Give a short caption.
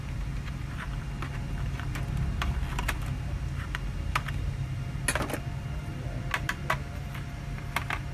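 Irregular sharp clicks and light taps of a thin metal tool working against the CMOS coin-cell battery and its plastic holder inside a Dell laptop.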